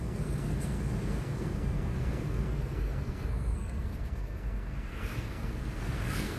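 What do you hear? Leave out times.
Steady low rumble of a car driving at road speed, heard from inside the cabin: engine and tyre noise, with a few brief louder swishes as other traffic goes by.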